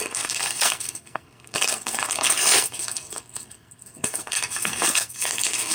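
Sheets of paper being torn and crumpled by hand while unwrapping a small object, in three bursts of crinkling with short pauses between.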